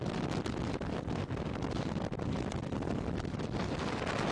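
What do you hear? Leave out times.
Wind rushing over the microphone of a fishing boat running fast across choppy water, with the outboard motor and splashing spray underneath. The rush swells and eases in gusts.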